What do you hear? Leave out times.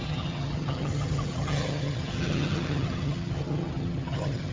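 A Toyota GR Supra's engine running with a steady low note that rises slightly.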